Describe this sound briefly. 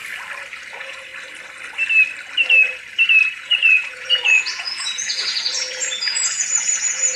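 Birds calling in woodland.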